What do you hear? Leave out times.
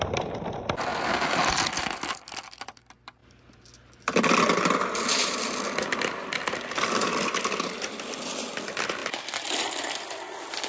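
Many glass marbles rolling down a perforated slope and knocking into one another, a dense, continuous clatter of clicks. It cuts out briefly a few times.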